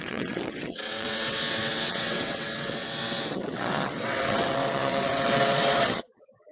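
Small motocross bike engine revving as it pulls away, its pitch rising and falling with the throttle, then cut off suddenly near the end.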